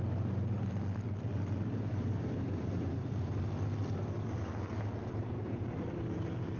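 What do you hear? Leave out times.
A pack of Super Street dirt-track race cars with V8 crate engines running around the oval in a steady, loud engine drone.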